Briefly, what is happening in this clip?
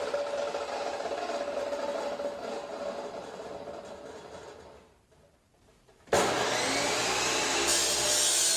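Abrasive chop saw cutting galvanized steel flat bar, a gritty grinding with a whine that slowly falls in pitch as the wheel works through the metal.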